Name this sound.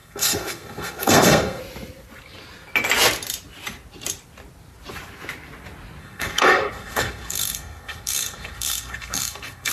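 ratchet wrench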